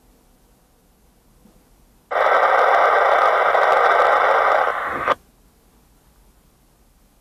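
Radio receiver bursting into loud static hiss for about three seconds, starting and stopping abruptly, with a short squelch tail as it cuts off.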